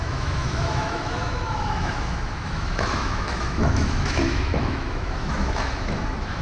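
Game-side ambience at a youth sports venue: a steady low rumble with faint distant voices. A few knocks or thuds come between about three and four and a half seconds in.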